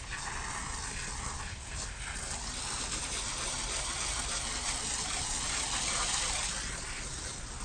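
Steady hiss of water spraying, over a constant low rumble.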